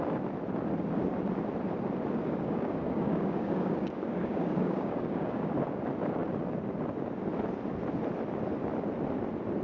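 Steady wind rushing over the camera microphone, loud and unbroken.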